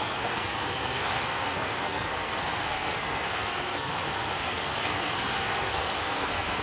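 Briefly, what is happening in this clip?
Steady hiss of rain and street traffic.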